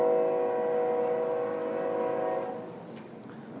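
Train horn sounding one long held chord of several steady tones, fading out about three seconds in.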